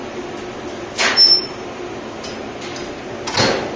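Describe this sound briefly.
Relays and contactors in a 1987 KONE relay elevator controller switching: four sharp clicks and clunks.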